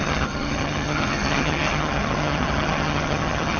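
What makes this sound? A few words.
backhoe loader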